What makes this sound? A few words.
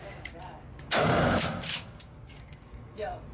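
shotgun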